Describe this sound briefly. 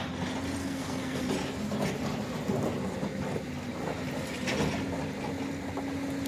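Hyundai hydraulic excavator's diesel engine running steadily under load, with irregular knocks and clatter of broken stone as its bucket digs into the rock pile.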